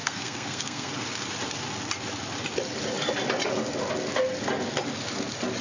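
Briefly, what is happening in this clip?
Food sizzling and frying in a pan over a gas flame: a steady hiss with scattered sharp clicks of utensils against the pan. It grows somewhat louder.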